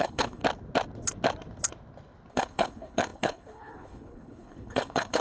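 Tokyo Marui MP7 airsoft gun fired in three quick strings of sharp shots, a few shots a second, the first string the longest.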